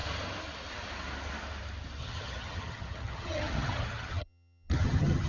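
Steady low wind rumble on a phone microphone at a sandy beach, with a faint voice in the background. Near the end the sound cuts out briefly, then a much louder rumble of wind and a moving boat starts.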